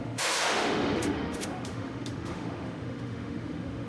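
A single Mossberg 500 12-gauge pump shotgun blast, firing a Winchester Super X shell, about half a second in. It is very loud and echoes briefly off the indoor range. Several sharp clicks follow over the next second or so.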